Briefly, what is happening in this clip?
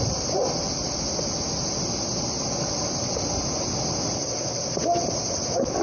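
A steady, high-pitched insect chorus drones throughout.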